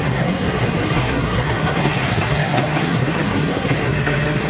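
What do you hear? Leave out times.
Intermodal freight cars rolling past: a steady rumble and clatter of steel wheels on the rails, with a brief high wheel squeal now and then.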